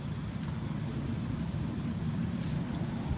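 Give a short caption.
Steady low rumble of wind buffeting the microphone.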